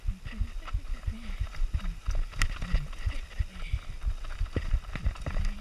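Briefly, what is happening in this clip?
Mountain bike descending a rough downhill trail: a rapid, irregular run of low thumps from the wheels and suspension striking roots and rocks, with the frame and chain rattling.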